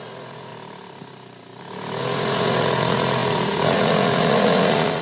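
Quasiturbine air/steam engine running with its steam exhaust hissing. About one and a half seconds in it grows much louder, a steady whine under a strong hiss, and it cuts off suddenly at the end.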